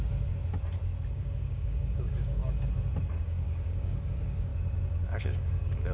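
1962 Ford Galaxie 500's V8 and dual exhaust, heard from inside the cabin, a steady low rumble as the car drives at low speed.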